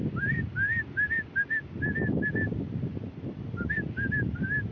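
A person whistling short, rapid rising-and-falling chirps in two runs, the kind of whistle used to call a dog back, over a low rustling noise.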